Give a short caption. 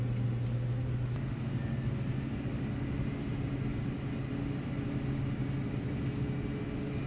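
Case IH Puma 240 CVX tractor's six-cylinder diesel engine running steadily, heard from inside the cab, a low drone with a faint higher whine over it.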